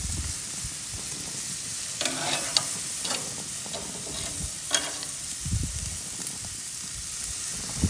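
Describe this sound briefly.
Raw pork chops sizzling steadily on a hot grill grate as they are laid down one after another, with occasional short metallic clicks of tongs against the grate.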